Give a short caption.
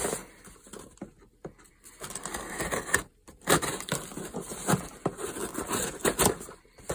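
Cardboard shipping box being handled and opened by hand: irregular scraping, rustling and crinkling of cardboard and plastic packing tape, with clicks and a few short pauses.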